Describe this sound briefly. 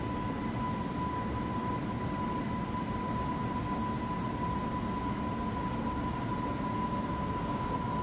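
Beijing Subway Line S1 medium-low-speed maglev train running out of the station, heard from inside the carriage.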